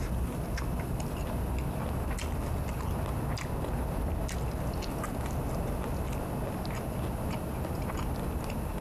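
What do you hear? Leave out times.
Close-miked mouth sounds of a man eating: chewing and biting, with many short sharp crunches as he bites raw vegetables such as small green chillies.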